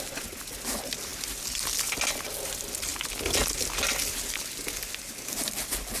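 Bianchi mountain bike rolling down a steep, rocky forest trail, heard through a camera mounted on its frame: irregular knocks and rattles as it jolts over the rough ground, with the tyres running over leaf litter.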